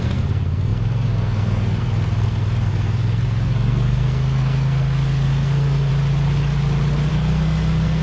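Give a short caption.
Polaris RZR side-by-side engine running under load as it drives through mud and water.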